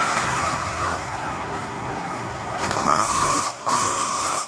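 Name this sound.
car engine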